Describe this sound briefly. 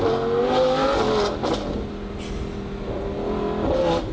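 Audi R8 GT's V10, fitted with equal-length headers and a titanium exhaust, accelerating hard.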